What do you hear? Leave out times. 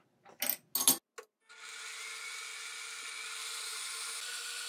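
Metal clicks and knocks as a tool holder is fitted into the spindle of a benchtop milling-drilling machine.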